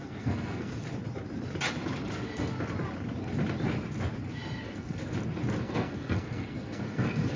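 Funicular car running down its rails: a steady low rumble with scattered clicks and knocks from the wheels and track.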